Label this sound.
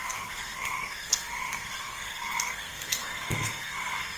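animal call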